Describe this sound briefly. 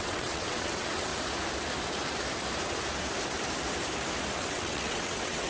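Heavy rain falling in a steady downpour, with runoff pouring off the edge of a canopy roof onto pavement. It makes a loud, even hiss.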